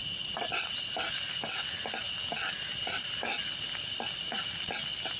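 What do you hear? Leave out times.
Insects droning steadily in the background.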